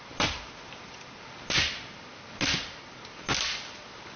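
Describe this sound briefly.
Axe chopping into a seasoned wooden pole to split it.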